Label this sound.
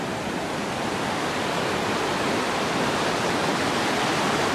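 river cascade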